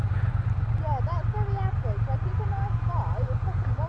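Triumph Bonneville parallel-twin engines idling at a standstill, a steady, evenly pulsing low rumble.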